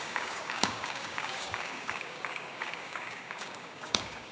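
Scattered clapping from a small crowd in a table tennis hall, thinning out, with two louder sharp clicks about a second in and near the end.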